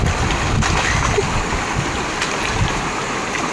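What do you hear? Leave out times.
Shallow stream running over rocks, with several short splashes as puppies are dipped and washed in the water.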